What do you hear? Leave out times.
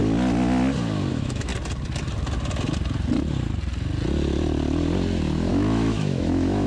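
Enduro dirt bike engine riding hard, its pitch rising and falling over and over as the rider opens the throttle, shifts and backs off.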